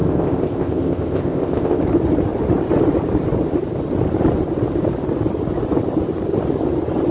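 Wind blowing across the microphone, a steady low rush with gusty flutter.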